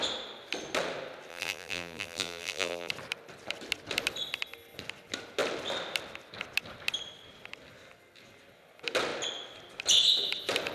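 Squash rally: the rubber ball smacked by rackets and thudding off the court walls again and again, with shoes squeaking briefly on the wooden floor in between.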